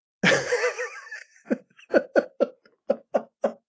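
A man laughing: a drawn-out, wavering laugh, then a run of short, evenly spaced 'ha' bursts, about four a second.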